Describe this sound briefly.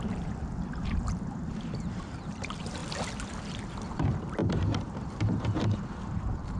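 Handling noises while a fishhook is worked out of a small turtle: scattered knocks.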